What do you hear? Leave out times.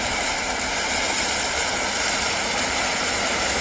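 Case IH 6130 combine harvester with a 12-row corn header running while it harvests standing corn. A steady machine drone with whining tones grows gradually louder as the combine comes closer.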